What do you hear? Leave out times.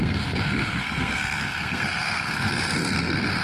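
New Holland 7840 tractor's diesel engine running steadily under load as it drags an 18-disc implement through dry ground.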